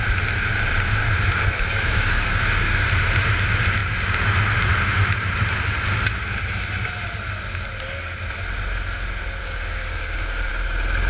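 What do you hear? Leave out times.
Go-kart engine running at racing speed, with wind buffeting the microphone and hiss from the tyres on a wet track.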